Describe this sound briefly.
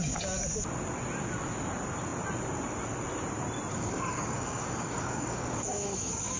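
A steady, high-pitched drone of insects.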